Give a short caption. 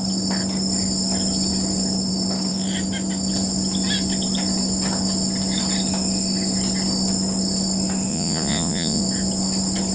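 Night chorus of crickets and other insects, a steady high shrill, with frogs calling in short notes scattered throughout.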